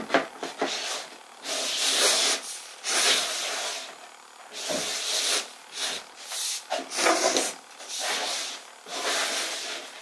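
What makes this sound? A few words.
table saw sled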